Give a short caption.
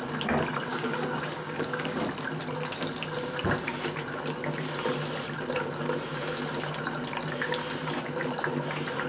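Steady running water, like a tap left running into a sink, with a few short clicks and knocks.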